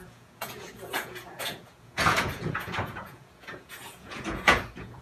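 Several sharp knocks and clattering sounds, the loudest a little over a second before the end, with faint voices in the background.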